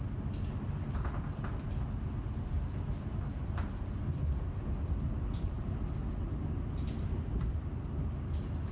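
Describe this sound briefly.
Isuzu Erga city bus engine running, heard from inside the bus: a steady low drone.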